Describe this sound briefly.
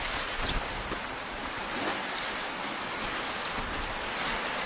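Sea washing against a rocky shore in a steady surf noise, with gusts of wind on the microphone.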